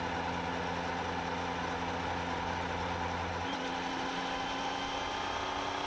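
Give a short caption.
Triumph Tiger 800XC's three-cylinder engine running on the road. Its note climbs and falls with the throttle and shifts in steps a few times as the gears change.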